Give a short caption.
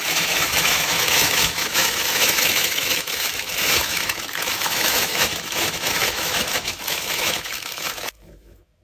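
Plastic disposable piping bag crinkling as it is opened and filled with cream by spatula, in three long stretches.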